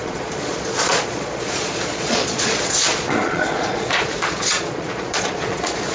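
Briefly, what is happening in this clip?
Wrapping paper and gift packaging rustling, crinkling and tearing in irregular bursts as presents are unwrapped.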